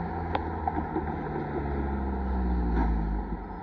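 Road traffic: cars and pickup trucks driving along the street past the railroad crossing, a low rumble that builds and then drops away about three and a half seconds in.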